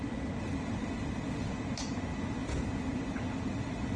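A steady low mechanical hum, with two short sharp clicks about two seconds in and again a moment later.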